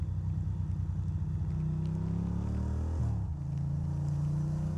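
2006 Ducati Monster 620's air-cooled L-twin engine under acceleration. Its pitch rises, drops sharply at an upshift about three seconds in, then climbs again.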